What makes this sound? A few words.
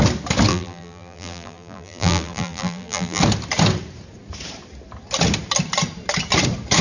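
knocking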